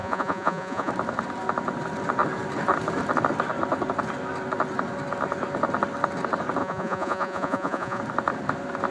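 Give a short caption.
Inside a 115-series electric multiple unit while it runs: continuous rattling and clattering, with a steady hum of a few tones underneath.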